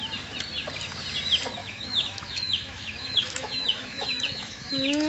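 Chicks peeping: a steady run of high, falling cheeps, about three a second. Near the end a person makes a short hum.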